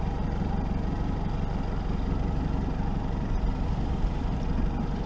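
Outboard motor running steadily at trolling speed, a low even drone.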